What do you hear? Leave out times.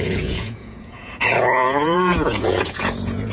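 Mastiff-type dogs play-fighting, growling in play.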